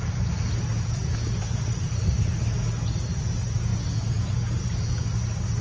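Outdoor ambience: insects droning steadily at a high pitch over a constant low rumble.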